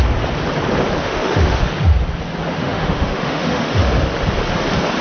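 Small waves washing up onto a sandy beach, with wind buffeting the microphone in low, uneven thumps every second or so.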